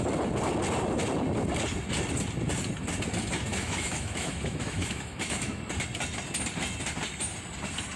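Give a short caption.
A long train of empty freight wagons rolling past at speed.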